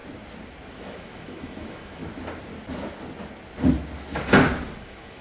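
An Icy Breeze cooler air conditioner being pulled out of its cardboard shipping box: scraping and rustling of cardboard and packing sheet, with two loud thumps about three and a half and four and a half seconds in as the heavy unit knocks against the box.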